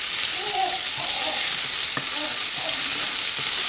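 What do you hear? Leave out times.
Ginger-garlic paste sizzling in hot oil in a nonstick pan as a spatula stirs and scrapes it, a steady frying hiss.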